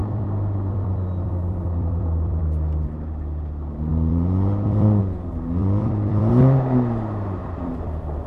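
2018 VW Golf R's turbocharged 2.0-litre four-cylinder, fitted with a cold air intake and resonator delete, heard from inside the cabin. It holds a steady pitch for about three seconds and drops. It then revs up and falls back twice, and starts rising again near the end.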